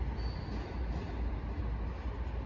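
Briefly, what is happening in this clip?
Passenger train coaches rolling along the track with a steady low rumble.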